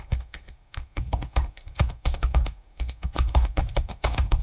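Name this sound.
computer keyboard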